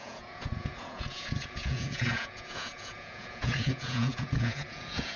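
Wet/dry shop vacuum running, its hose sucking standing water out of an air-conditioner's condensate drain pan, with uneven surges as water and air are drawn in and the hose knocks against the pan.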